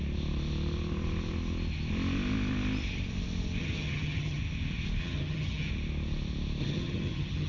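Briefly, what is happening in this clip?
Beta 500 dual-sport motorcycle's single-cylinder four-stroke engine running through a new FMF 4.1 muffler while riding a dirt road, its pitch rising and falling several times as the throttle is worked.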